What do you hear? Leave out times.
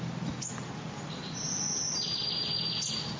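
Small birds chirping: short sharp high calls and a brief buzzy high trill.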